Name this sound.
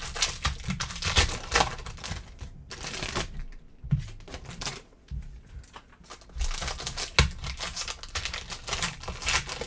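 card pack wrapper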